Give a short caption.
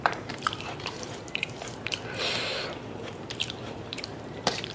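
Close-miked chewing and biting of chicken curry and rice eaten by hand, with frequent short crunches and wet mouth clicks.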